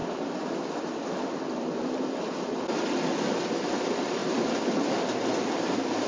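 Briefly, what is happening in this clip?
Water gushing up out of the ground at a street sinkhole and splashing onto the flooded pavement.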